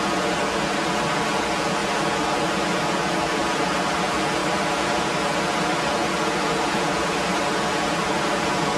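Whitewater rapids of the Sainte-Anne River rushing over rocks above a waterfall: a steady, unbroken rush of water.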